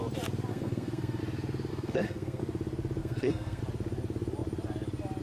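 A small engine running steadily with a low, pulsing drone. Over it, a voice gives three short, sharply rising calls: about one and a half seconds in, about three seconds in, and near the end.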